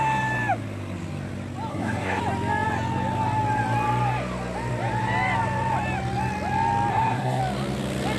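New Holland 3630 tractor's diesel engine running steadily, with a crowd of men cheering over it in long drawn-out shouts that come again and again, the loudest right at the start.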